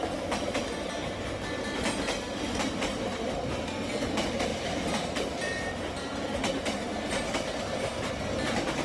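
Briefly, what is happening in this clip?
Vietnam Railways passenger coaches rolling past close by, wheels clacking irregularly over the rail joints over a steady rumble.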